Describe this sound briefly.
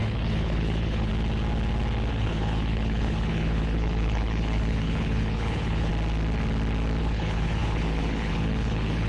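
A small motorboat's engine runs loud and steady, holding an even speed as the boat cruises along.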